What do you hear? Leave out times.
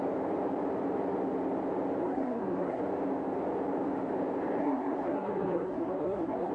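A steady low hum with a rushing noise.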